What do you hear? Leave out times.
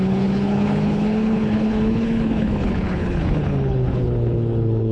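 Snowmobile engine running under way, its pitch rising and falling as the throttle opens and closes.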